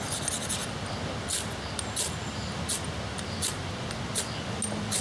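Ferro rod (fire steel) struck repeatedly with a scraper to throw sparks onto hatchet-shaved wood curls: a short, sharp scrape about every 0.7 s, about seven strokes, starting about one and a half seconds in. The shavings are not catching because the wood is not dry.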